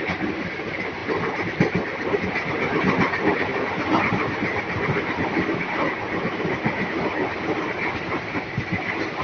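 Moving train heard from an open coach window: a steady running rumble with irregular knocking clatter of the wheels on the track.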